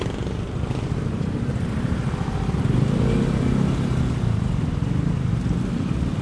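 Motorcycle engine running at low speed in stop-and-go traffic, with a steady low hum that gets a little louder about halfway through.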